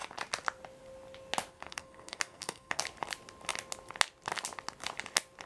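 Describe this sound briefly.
A glossy plastic biscuit packet being crinkled and squeezed close to the microphone.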